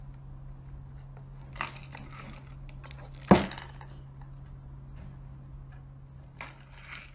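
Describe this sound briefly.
A cat pawing and tipping a small paper box on a wooden tabletop: soft rustles and scrapes.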